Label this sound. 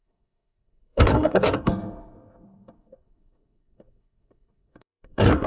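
shotgun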